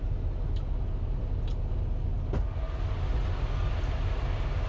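Low, steady rumble of a running semi-truck heard inside the cab, with a few faint clicks and one sharper click about two and a half seconds in.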